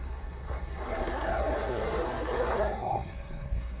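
Heavy machinery straining as a crane hoists a tilted Komatsu excavator out of the mud: a steady low engine drone, a louder mechanical rush for about two seconds, and brief thin high squeals near the end.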